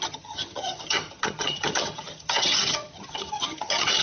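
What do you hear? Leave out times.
Repeated bursts of metal clinking and scraping: a hold-down spring tool pushing in and twisting the retainer cup of a rear drum brake shoe's hold-down spring to free it from its pin. It takes a few tries.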